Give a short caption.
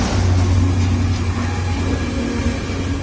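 Freight train of tank wagons rolling past close by, wheels rumbling and clacking over the rail joints.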